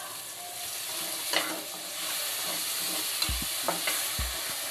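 Onions, tomatoes and green chillies sizzling as they fry in ghee in an aluminium pressure-cooker pan, the sizzle growing louder about two seconds in. A few sharp clicks and two dull low thumps come in the second half.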